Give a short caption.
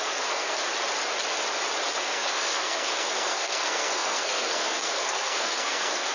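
Steady rain: an even hiss of falling drops that keeps up without a break.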